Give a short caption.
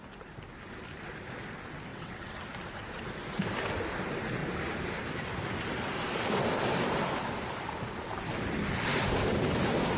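Sea surf.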